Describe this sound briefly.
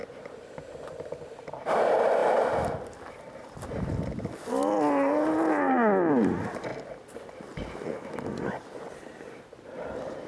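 A man breathing hard and grunting with strain while hauling a fallen dirt bike upright.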